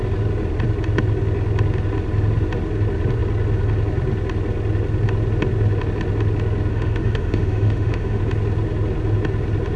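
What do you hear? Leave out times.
Motorboat engine running steadily at low revs: a constant, even hum.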